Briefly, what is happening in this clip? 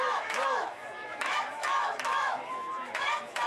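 Football crowd of many voices shouting and yelling in quick, overlapping calls.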